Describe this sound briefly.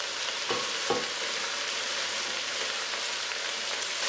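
Meat and freshly added chopped vegetables sizzling in a saucy stainless steel pot.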